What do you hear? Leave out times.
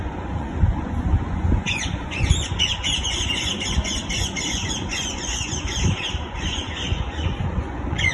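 Parrot squawking and chirping in many short, sharp calls.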